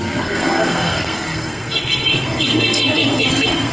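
A motor vehicle passing on the road, its noise swelling steadily, with faint voices in the background. A high-pitched tone pulses on and off in the second half.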